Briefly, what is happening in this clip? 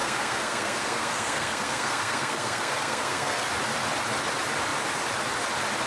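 Steady rain falling, an even hiss with no breaks.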